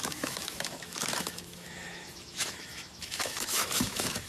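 Scattered clicks, knocks and rustling of cameras and papers being handled and sorted, over a faint steady hum that fades about halfway through.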